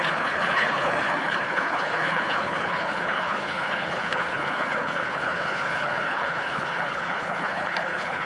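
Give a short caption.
New Holland 8560 tractor's diesel engine running steadily under load while pulling a reversible plough through the soil.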